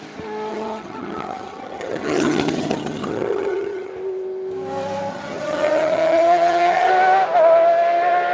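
Historic normally aspirated Formula One car engines at racing speed. One car goes past with its note falling in pitch about two seconds in. Then an engine note climbs steadily as a car accelerates, with a brief break in the note near the end.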